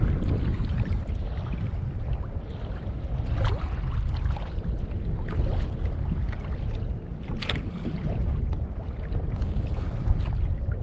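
Wind buffeting the microphone over water slapping against a kayak hull, a steady low rumble, with a few sharp ticks about three and a half and seven and a half seconds in.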